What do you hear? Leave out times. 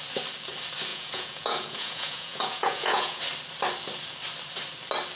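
Minced ginger and garlic sizzling in hot oil in a wok, stirred with a metal wok spatula that scrapes and clinks against the wok several times at irregular intervals.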